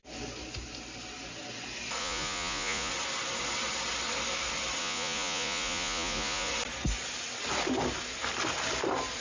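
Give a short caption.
Tap water running from a kitchen faucet into a speckled enamel roasting pan in the sink.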